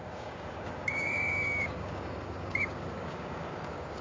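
A pea whistle blown by a rig worker as a signal to the derrick crew: one long steady blast about a second in, then a short toot near three seconds, over a steady low rumble.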